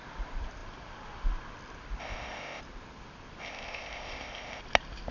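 Low, irregular rumbling bumps of wind and handling on a small action-camera microphone, with one sharp click shortly before the end.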